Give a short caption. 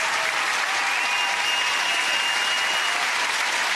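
Studio audience applauding steadily, with a few high whistles over the clapping.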